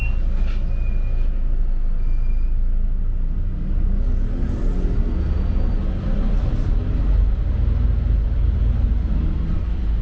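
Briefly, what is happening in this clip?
City bus running with a steady low rumble, heard from inside.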